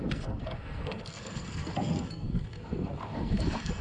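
Spinning reel being cranked to bring in a hooked fish: a fairly even mechanical rattle of the reel's gears and handle.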